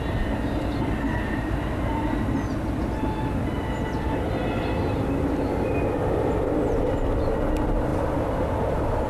Abstieg zu Fuss, steiler Weg neben den Kehren der Rhätischen Bahn